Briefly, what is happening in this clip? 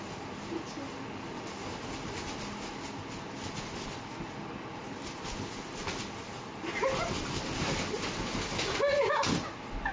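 Green-winged macaw flapping its wings hard on a bedspread, the wingbeats coming in rustling bursts.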